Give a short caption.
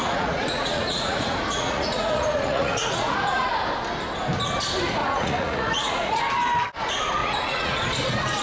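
A basketball being dribbled on a hardwood gym floor, with shouts and chatter from players and spectators echoing in the hall.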